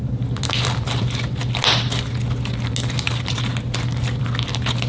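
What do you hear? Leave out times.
Thick beige slime studded with foam beads and chunky chips being squeezed, stretched and folded by hand: irregular wet clicks, pops and crackles.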